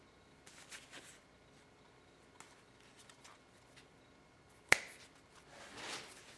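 A deck of playing cards being cut and flourished by hand: scattered light clicks and flicks of card packets, then one sharp snap about four and a half seconds in followed by a short swish of cards sliding.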